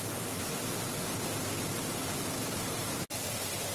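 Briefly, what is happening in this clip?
Plastic recycling and pelletizing line running: a loud, steady machine hiss and hum of the vibrating feeder, motors and blower.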